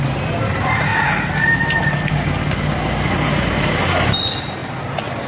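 A rooster crowing once, about half a second in, for about a second and a half, over a low steady hum that stops about four seconds in.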